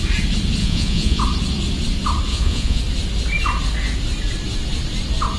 北岸道路, Touwu Township, Miaoli County - Next to the reservoir
Next to the reservoir, Traffic sound, The sound of birds, The sound of the plane, Binaural recordings, Sony PCM D100+ Soundman OKM II